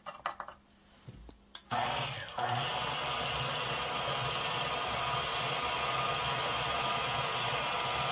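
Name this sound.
stand mixer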